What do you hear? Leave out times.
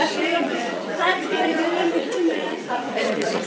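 A group of people talking at once in a room: overlapping chatter, with no single clear speaker.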